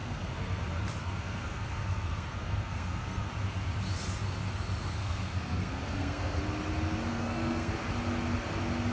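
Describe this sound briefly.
Steady low hum of road traffic and a running vehicle engine.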